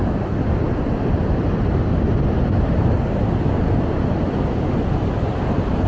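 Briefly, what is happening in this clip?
Steady wash of ocean surf mixed with wind buffeting the microphone, a continuous low rumbling noise.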